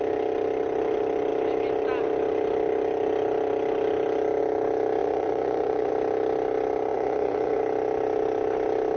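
The engine of a small motorized wooden boat (banca) running at a steady pitch and level while the boat moves across the river.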